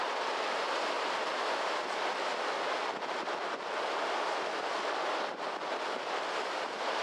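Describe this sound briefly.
Rapids at the brink of Niagara Falls rushing and spilling over the edge in a steady, unbroken rush of white water.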